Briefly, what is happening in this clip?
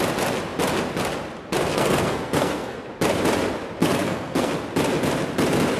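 A chain of mascoli, small iron black-powder mortars set on the ground, going off in rapid succession.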